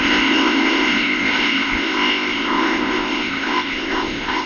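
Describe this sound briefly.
Polaris Outlaw race quad's single-cylinder four-stroke engine under hard throttle, its pitch climbing and dropping again and again as the rider accelerates, shifts and backs off over the rough track. Several sharp knocks and clatter come late on as the quad hits bumps.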